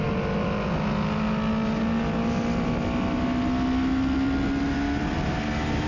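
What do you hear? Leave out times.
Honda CB500 parallel-twin engine heard onboard at track speed under heavy wind rush.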